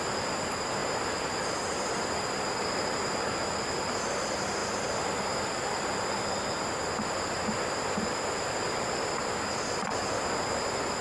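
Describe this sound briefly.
Insects droning steadily at two high pitches over a broad rushing hiss.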